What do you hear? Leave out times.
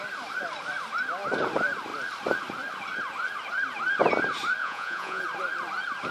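Emergency vehicle siren.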